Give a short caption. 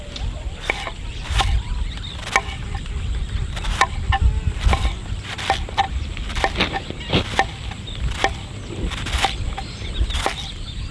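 Knife shredding a head of cabbage on a wooden chopping board.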